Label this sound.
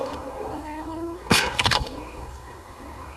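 rifle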